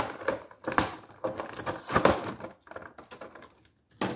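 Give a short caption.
Clear plastic blister packaging crinkling and crackling as it is handled and pried apart, in irregular bursts with short pauses between them.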